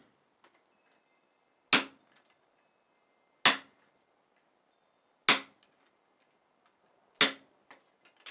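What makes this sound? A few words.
hammer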